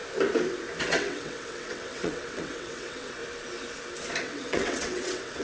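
Handling knocks of plastic bottles and items being moved on a plywood workbench, with a louder single knock near the end. Under it, the steady hum of a 3D printer running in the background.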